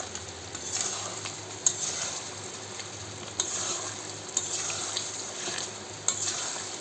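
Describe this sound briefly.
Chicken and potato curry sizzling in oil in a metal wok, stirred with a metal spatula that scrapes and knocks against the pan. The strokes come irregularly.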